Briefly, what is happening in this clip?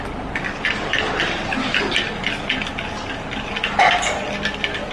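A metal spoon stirring a grainy sugar-and-honey scrub in a cut-glass bowl, clinking and scraping against the glass in quick, irregular taps.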